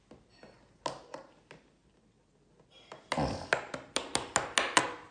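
Plastic LEGO pieces and a minifigure being handled against a wooden tabletop: a few light taps, then a thump a little over three seconds in, followed by a quick run of sharp clicks, about five a second.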